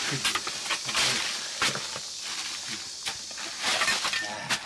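A steel spade digging and scraping into packed soil and tangled debris, with repeated scrapes and clunks as dirt is scooped out.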